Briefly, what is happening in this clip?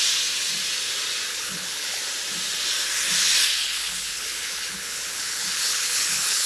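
Steam hissing from the open cylinder drain cocks of GWR Manor-class 4-6-0 locomotive No. 7822 as it moves slowly forward.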